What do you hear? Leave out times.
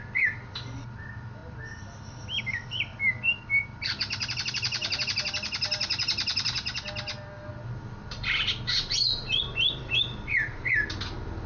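Male cucak ijo (leafbird) singing loudly. Bursts of quick, sharp downslurred whistles alternate with long stretches of rapid, dense chattering warble.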